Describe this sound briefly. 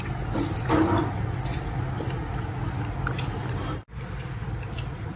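Fingers mixing and pressing chicken biryani rice on a banana leaf.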